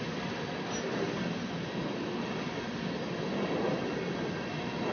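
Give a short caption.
Empty coal hopper cars of a freight train rolling past.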